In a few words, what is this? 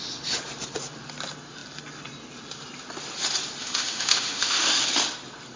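kittens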